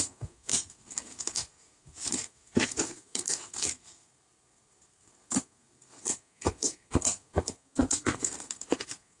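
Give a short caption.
Hands squeezing and kneading a large foam-bead slime, making irregular crackling pops and squelches in quick clusters, with a couple of short pauses.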